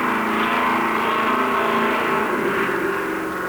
Soundscapes > Urban
Loud truck muffler
One of Whitehorse, Yukon’s many, many "truckwits" accelerates in the medium distance on an otherwise quiet August evening. Recorded on a Zoom H2n in 150-degree stereo mode.
accelerate, riverdale, engine, yukon, muffler, whitehorse, field-recording, truck